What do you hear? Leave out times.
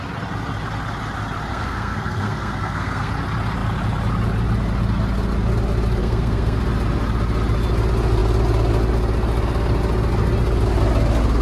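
Diesel engine of a 2006 Peterbilt 379 truck tractor idling steadily.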